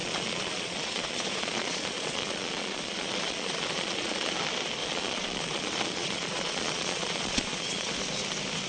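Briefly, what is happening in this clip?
Steady rain falling, an even hiss with a few faint taps scattered through it.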